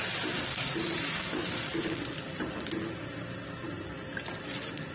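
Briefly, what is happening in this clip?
Metal spoon stirring a boiling soy-sauce broth in a steel wok, scraping and clinking against the pan over the bubbling of the liquid.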